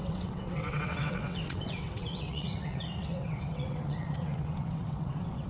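A sheep bleating faintly with a tremble about half a second in, then woodland birds chirping over a steady low hum. A single sharp click sounds just before the chirping starts.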